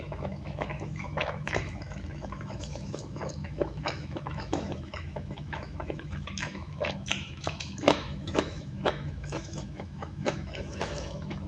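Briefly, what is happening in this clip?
Close-miked chewing and wet mouth sounds of rice and egg curry being eaten by hand, many quick smacks and clicks. There is squishing as the fingers mix rice into the gravy on a steel plate.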